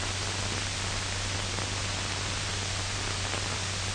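Steady hiss with a low hum underneath, the background noise of an old film's optical soundtrack.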